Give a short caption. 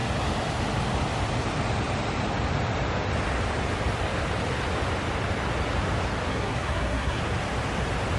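Water pouring and splashing down a cascading concrete fountain into its pool, a steady rushing noise.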